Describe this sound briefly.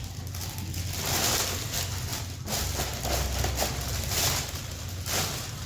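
Paper takeout bag rustling softly in several short bursts as a hand rummages inside it.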